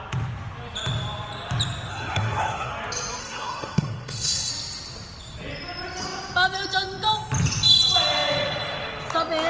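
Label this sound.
basketball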